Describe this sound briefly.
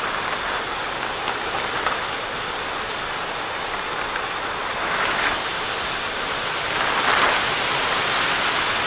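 Steady hiss of rain falling in a thunderstorm.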